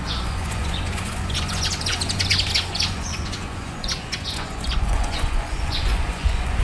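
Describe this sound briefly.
Silver canary giving scattered short, high chirps and calls, opening with a brief high trill, over a low background rumble.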